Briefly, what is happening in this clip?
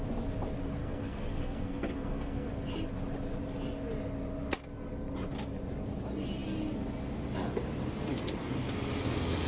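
Cabin noise of a Hino RK coach on the move: a steady engine drone and tyre noise on wet road.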